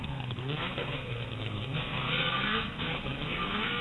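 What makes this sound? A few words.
car engine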